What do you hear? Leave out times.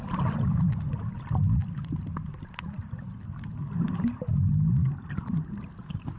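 Water ambience heard underwater.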